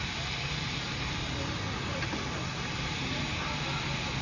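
Miniature steam locomotive hissing steadily as it lets off steam, with one small click about two seconds in.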